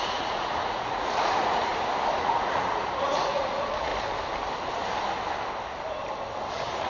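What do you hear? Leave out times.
Ice hockey skates scraping and carving across the ice of an indoor rink, with now and then a sharp clack of stick on puck or puck on boards.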